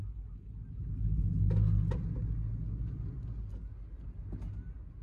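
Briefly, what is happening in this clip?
Pickup truck driving slowly across a grass field, heard from inside the cab with the window open.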